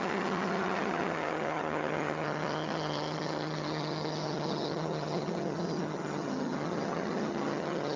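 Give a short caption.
Convoy of heavy-haulage trucks hauling oversize loads driving past close by: diesel engines running under load with heavy tyre noise.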